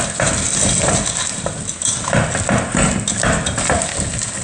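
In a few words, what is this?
stirring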